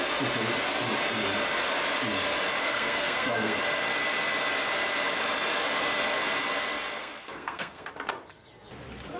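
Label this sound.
hair dryer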